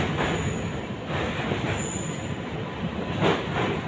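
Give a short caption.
A train running across a steel truss railway bridge, heard from inside the moving coach. The wheels on the rails make a steady rumbling clatter, with several louder clanks at irregular intervals.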